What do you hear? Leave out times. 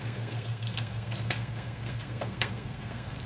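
A steady low hum.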